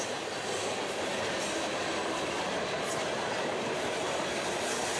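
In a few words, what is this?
freight train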